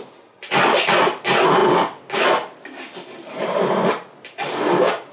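A painting tool scraping and rubbing on the oil-painted canvas: about six rough strokes, each well under a second, with a softer one in the middle.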